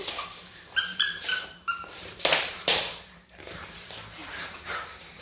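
French bulldog puppy biting a squeaky toy: a few short, high squeaks, mostly about a half and one and a half seconds in, mixed with scuffling and clicking as it scrambles on the floor and rug.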